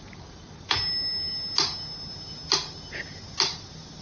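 Sharp ticks at an even beat of about one a second, like a clock ticking. One tick, a little over half a second in, rings on briefly with a thin bell-like tone.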